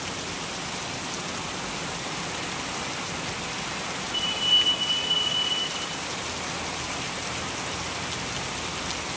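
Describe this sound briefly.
Steady heavy rain falling on trees and foliage, a continuous even hiss.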